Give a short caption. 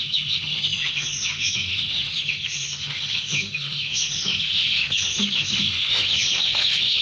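A crowded flock of 17-day-old Joper (ayam kampung super) chicks cheeping without a break, many short high falling peeps overlapping into one continuous chorus.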